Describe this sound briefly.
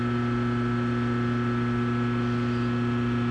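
Phase converter running with a steady electrical hum.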